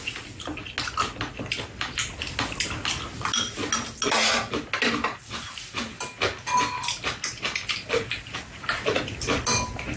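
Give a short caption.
Metal spoons clicking and scraping against ceramic bowls of fried rice in short, irregular taps, with eating sounds in between.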